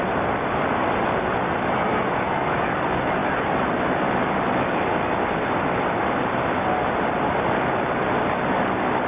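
Steady hiss of static and band noise from an 11-metre shortwave transceiver's speaker, with no station coming through on the frequency.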